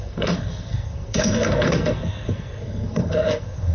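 Adjustable spanner clicking and knocking on a brass compression nut on copper pipe as the nut is undone and the spanner lifted off: a handful of short metallic clicks, with a cluster about one and a half seconds in.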